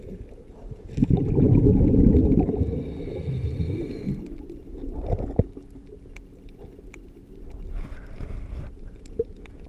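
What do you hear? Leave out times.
Scuba diver breathing through a regulator underwater.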